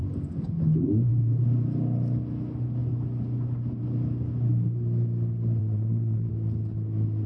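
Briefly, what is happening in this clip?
Flat-four engine of a first-generation FR-S/BRZ/GT86 sports car droning steadily under way, heard from inside the cabin over tyre and road noise.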